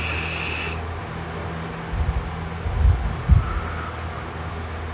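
Airflow hiss of a Smok TFV12 Prince sub-ohm vape tank as air is drawn through it on a hit, stopping about half a second in. A few soft, low puffs of breath follow.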